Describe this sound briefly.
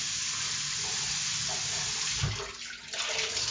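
Kitchen faucet turned on.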